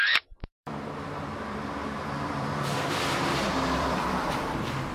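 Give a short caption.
Camera shutter sounds.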